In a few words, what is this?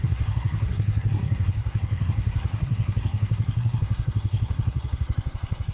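tractor engine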